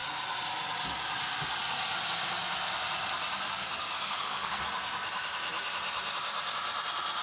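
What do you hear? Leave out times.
Model railway train running on the track: a steady whirring rattle from the locomotive's motor and the wheels on the rails.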